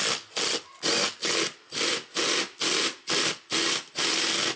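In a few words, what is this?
impact driver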